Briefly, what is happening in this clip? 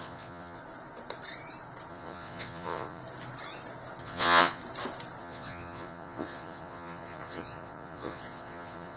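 Gloved hands shifting a coastal carpet python's coils off her clutch of eggs in a plastic tub: soft rustles and light knocks.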